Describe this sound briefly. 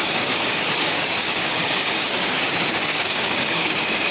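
Guangzhou Nova shrink wrapper, rated at 60 packs a minute, running: a loud, steady hiss with no distinct rhythm or clicks.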